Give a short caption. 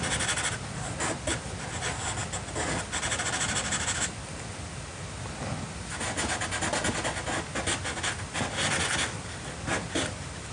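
Compressed charcoal stick scratching across drawing paper in runs of quick, short shading strokes. The sound is faint.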